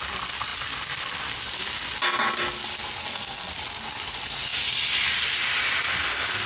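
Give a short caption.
Eggs and pancake batter sizzling on a hot flat-top griddle.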